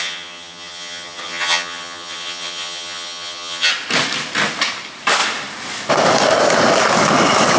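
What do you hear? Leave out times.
Skateboard sounds: a few sharp clacks of the board on the pavement and a ledge.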